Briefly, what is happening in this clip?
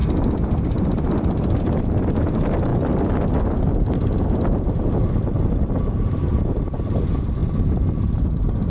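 Wind buffeting the camera's microphone: a loud, steady, rumbling noise with no clear pattern.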